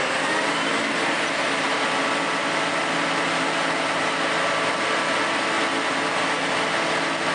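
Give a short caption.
Claas Jaguar 960 self-propelled forage harvester running at full working speed while chopping whole-crop cereal.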